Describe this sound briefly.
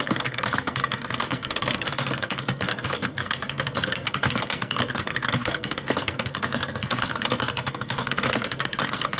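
Fast touch-typing at over 100 words per minute on a Satan GH60 60% mechanical keyboard with light 35 g Gateron Clear linear switches and ABS doubleshot keycaps: a dense, continuous clatter of key strokes. The space bar, held by a single stabilizer bent back in under the plate, rattles.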